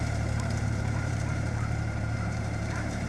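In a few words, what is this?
tractor engine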